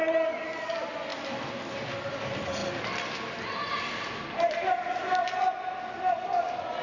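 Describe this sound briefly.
Spectators at an ice rink yelling and cheering during a youth hockey game, several long held shouts rising and falling. Scattered sharp knocks of sticks and puck on ice and boards come through between the shouts.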